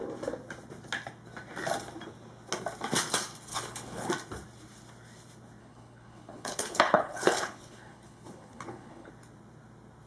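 Hard tools clinking and knocking as they are handled on a countertop, in a few short clusters of clatter, the loudest about six and a half seconds in.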